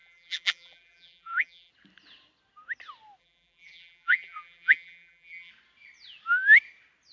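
Rose-ringed parakeet calling with a string of short rising whistles, some of them dropping away at the end, about seven calls. Two sharp clicks come just before the first call.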